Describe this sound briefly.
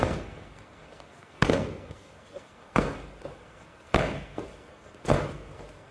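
Boxing-gloved punches landing on a trainer's padded focus mitts.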